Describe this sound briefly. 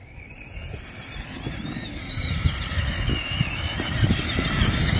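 Traxxas Summit RC truck's electric motor and geared drivetrain whining as it drives through snow, growing steadily louder as it nears.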